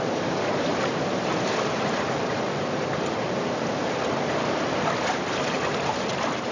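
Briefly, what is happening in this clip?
Steady rush of stream water, with scattered splashes as people wade through it.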